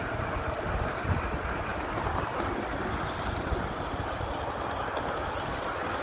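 Ride-on 1/8-scale miniature train rolling along its track: a steady rumble of the wheels on the rails, with a few light clicks.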